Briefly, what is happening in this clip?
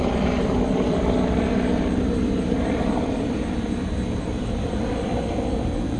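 A distant engine drones steadily, a low hum made of several tones.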